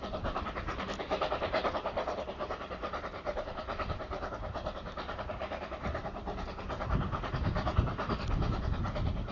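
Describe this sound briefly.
Steam train running: a steady clatter and rumble of wheels on rail, with a few heavy low chuffs from the locomotive.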